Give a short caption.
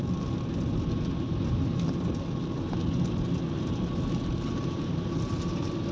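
Steady road noise inside a car's cabin on a wet highway: tyre hiss on the wet road over a low engine hum, with a faint whine.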